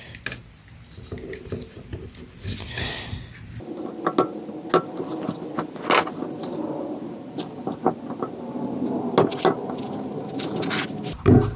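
Small metallic clicks and scrapes as snap-ring pliers work a retaining clip ring out of a brass air brake valve body, with a sharper click near the end.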